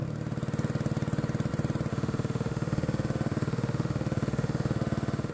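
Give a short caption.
Small boat engine running steadily.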